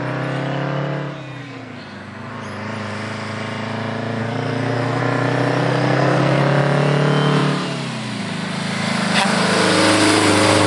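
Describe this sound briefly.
Kenworth S-925 truck's diesel engine accelerating through the gears: the engine note climbs.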